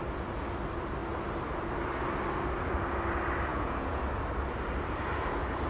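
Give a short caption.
Steady rumble of a train approaching from a distance down the track.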